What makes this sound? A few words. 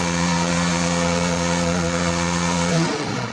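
conch shell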